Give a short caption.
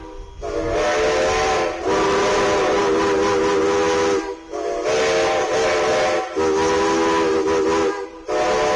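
Steam locomotive chime whistles, from Strasburg No. 89 and the engine beside it, blowing a long series of blasts with short gaps between them. Each blast sounds several notes at once.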